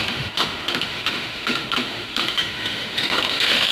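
Clams cooking in sauce in a wok, sizzling steadily, while a spatula stirs them, knocking and scraping against the pan and the shells several times. The clatter is loudest near the end.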